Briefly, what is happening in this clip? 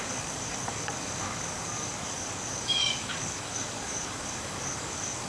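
Insects trilling steadily, a fast high pulsing.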